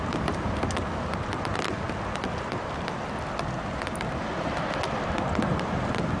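Raindrops tapping irregularly on a hard surface close to the microphone, sharp clicks over a steady hiss of rain during a night thunderstorm. A low rumble builds up near the end.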